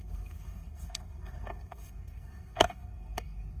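Low steady hum with a few faint clicks scattered through it and one sharper click near three seconds in.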